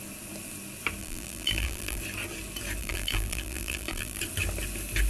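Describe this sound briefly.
Julienned carrot strips sizzling lightly in a nonstick frying pan as long wooden chopsticks stir them, with scattered clicks of the chopsticks against the pan.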